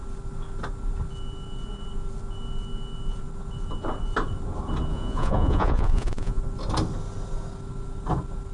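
Class 628 diesel railcar standing with its engine idling and a steady hum, as four short high beeps of the door-closing warning sound. About five and a half seconds in, a loud burst of noise follows as the doors shut.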